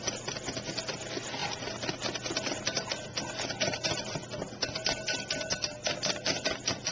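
Batter being beaten by hand in a glass bowl: a rapid, even clicking of the utensil striking the bowl's sides, a few strokes a second. It gets louder and more regular about four and a half seconds in.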